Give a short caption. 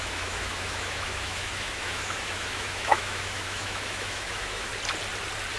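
Steady creek ambience, an even hiss of water and open air.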